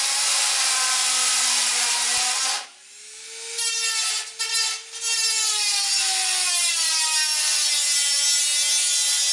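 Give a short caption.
Inexpensive Dremel-type electric rotary tool with a metal cutoff wheel cutting through aluminium aircraft sheet. It makes a high-pitched whine over a grinding hiss, its pitch sagging and wavering as the wheel bites into the metal.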